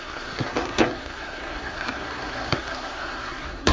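2019 Subaru Crosstrek's flat-four boxer engine idling steadily under an open hood, with a couple of light clicks. Near the end the hood is slammed shut with one loud bang.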